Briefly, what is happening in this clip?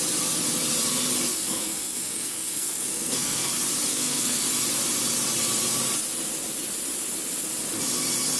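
Wood-Mizer LT70 electric band sawmill cutting along a log.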